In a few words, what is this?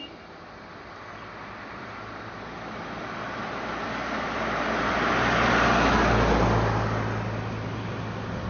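road traffic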